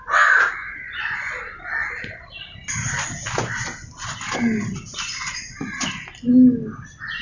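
A crow cawing twice, loud harsh calls at the start and about half a second in, followed by softer scattered rustling.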